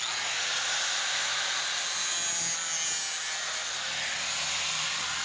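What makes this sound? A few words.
rooster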